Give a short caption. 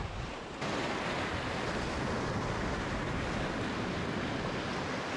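Surf washing up a sandy beach, with wind buffeting the microphone.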